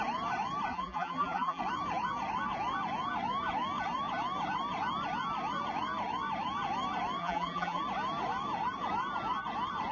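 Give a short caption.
Several emergency-vehicle sirens sounding at once: fast yelping wails overlapping one another.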